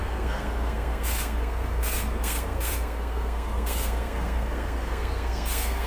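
Handheld pump-pressure garden sprayer misting water in about six short hissing bursts, the first about a second in and the last near the end, with the nozzle set to a fine mist.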